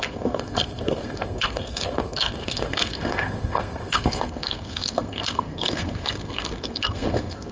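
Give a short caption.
A person chewing and biting into chicken-leg curry and rice eaten by hand, picked up by a lapel microphone, with many sharp mouth clicks at irregular intervals.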